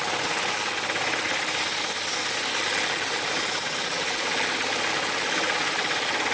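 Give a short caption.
Sikorsky S-61 helicopter running on the ground, its twin turboshaft engines and turning main rotor making a loud, steady noise.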